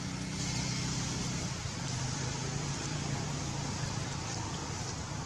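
Steady low engine hum that shifts pitch about two seconds in, over a constant hiss.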